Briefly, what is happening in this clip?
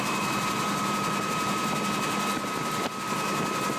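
A spinning fairground ride in motion: a loud, steady rushing noise with a high, steady whine running through it.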